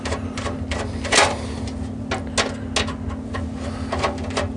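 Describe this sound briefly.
Irregular clicks and knocks of hand tools and metal parts being handled while a Heathkit SB-220 amplifier is taken apart.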